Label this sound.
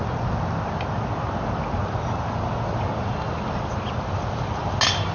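impact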